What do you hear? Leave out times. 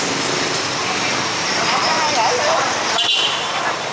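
Busy street ambience: steady traffic noise with people talking in the background.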